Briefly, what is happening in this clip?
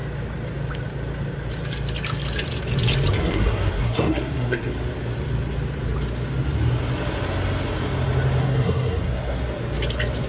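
Scattered small clicks and rattles of gloved hands working on a car's underside, with two busier spells of handling noise, over a steady low hum.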